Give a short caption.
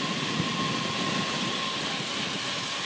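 Wind rushing over the microphone and wheels rolling on asphalt during a fast downhill descent, with a faint steady whine.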